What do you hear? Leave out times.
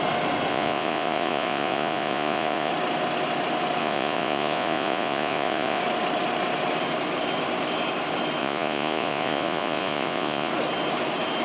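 Fire engine's motor running steadily.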